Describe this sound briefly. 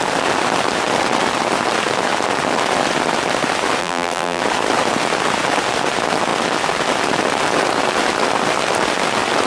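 Steady rain falling, an even hiss with no rhythm.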